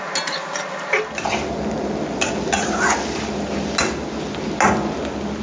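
Metal spatula scraping and knocking against a stainless-steel wok as scrambled eggs are tossed, with a few sharper clinks, the loudest about three and a half and four and a half seconds in.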